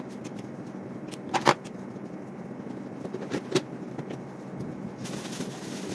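A few light clicks and knocks of pens being handled on a desk, then a felt-tip pen scratching on paper near the end, over steady room noise.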